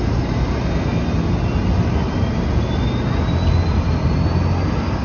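City traffic: a steady low rumble of passing vehicles, with a faint whine that rises slowly in pitch over several seconds.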